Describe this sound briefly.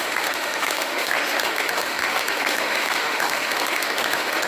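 Audience of a large seated banquet applauding steadily, a dense patter of many hands clapping.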